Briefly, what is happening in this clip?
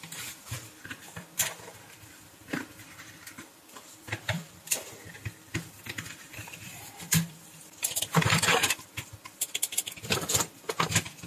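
Handling noise of a plastic bathroom scale and small tools on a workbench: irregular clicks, taps and knocks.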